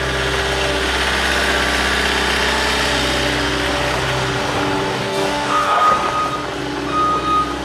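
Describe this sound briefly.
Caterpillar 242D skid steer's diesel engine running steadily while the machine is driven by remote control.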